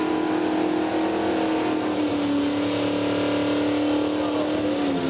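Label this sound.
car engine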